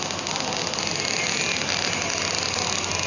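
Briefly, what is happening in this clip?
Electric arc welding a fillet joint on upright steel plate: the arc crackles and sizzles steadily and loudly throughout, with spatter.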